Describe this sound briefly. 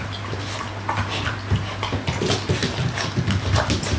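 Kooikerhondje puppies eating from stainless steel bowls.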